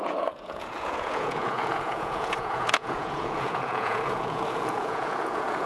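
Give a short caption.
Skateboard wheels rolling over pavement with a steady rumble, broken by sharp clacks of the board.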